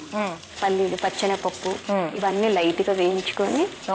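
A woman talking, with the steady hiss of food frying in a pan on the stove underneath her voice.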